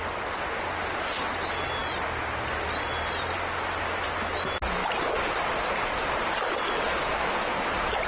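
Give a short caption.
Shallow river water running.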